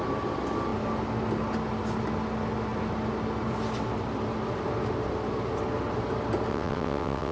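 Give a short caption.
Kubota M4 tractor's diesel engine running steadily at low speed while the tractor reverses up to the rotary tiller to hitch it. A few faint clicks are heard over the engine.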